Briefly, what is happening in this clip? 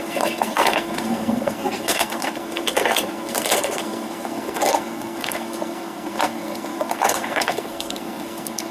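Scattered clicks, taps and knocks of hands and a small screwdriver working on wiring: handling the plastic housing of a horn strobe sounder and a wall switch and turning their terminal screws.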